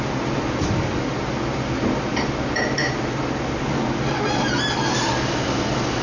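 Light kitchen clatter over a steady low hum: a few short ringing clinks, like glass or dishware being set down, about halfway through, and a brief wavering ring near the end.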